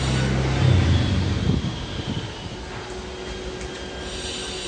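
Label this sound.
vehicle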